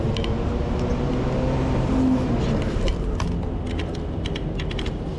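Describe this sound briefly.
A camera and its strap being handled close to the microphone.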